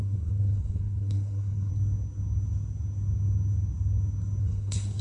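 Steady low background rumble, with one sharp click about five seconds in as plastic Lego Technic pieces are handled.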